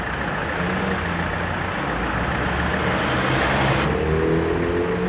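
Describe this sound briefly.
Road traffic: car engines and tyres passing and idling.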